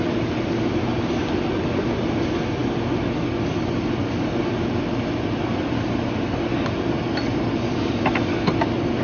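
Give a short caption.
Steady low machine hum, with a few sharp metallic clinks as the brake caliper piston and caliper body are handled.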